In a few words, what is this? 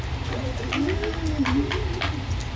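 room tone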